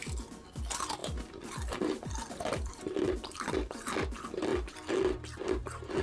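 Hard candy lollipop being bitten and chewed: a run of crisp crunches, about two a second.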